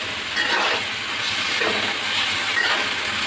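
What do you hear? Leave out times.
Eggplant pieces sizzling as they fry in a stainless steel wok, with a metal spatula scraping and clanking against the pan as they are stirred.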